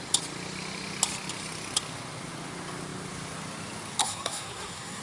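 Street food stall ambience: a steady low hum with a handful of sharp clicks and taps, about five in all, spread across a few seconds.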